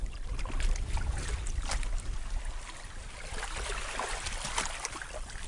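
Wind buffeting the microphone in heavy rain, a steady low rumble with scattered sharp taps, over shallow seawater trickling among rocks and seaweed.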